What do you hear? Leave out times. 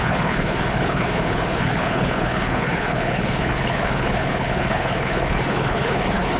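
Wood-Mizer LT35 band sawmill cutting along a red oak log.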